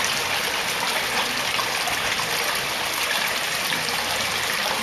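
Steady trickle of running water into a koi pond.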